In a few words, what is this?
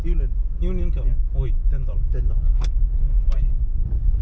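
car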